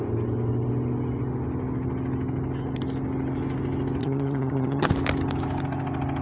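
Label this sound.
helicopter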